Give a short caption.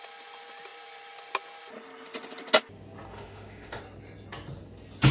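Scattered light clicks and knocks of a cabinet handle and screws being handled.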